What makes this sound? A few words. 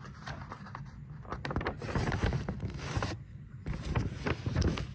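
rustling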